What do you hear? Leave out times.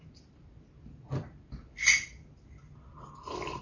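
Close-up wet eating sounds of instant noodles.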